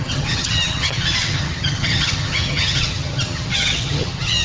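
Several short, high-pitched squeaky animal calls, a second or so apart, over a steady low rumble.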